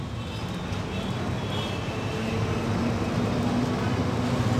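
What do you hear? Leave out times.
Steady street traffic rumbling.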